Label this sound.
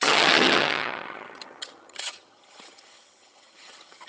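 rifle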